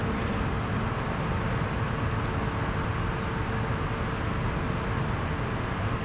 Colombarium ventilation pelouse
Fête des Morts
Cimetière du Père Lachaise - Paris
Ventilation, sous la pelouse (interdite)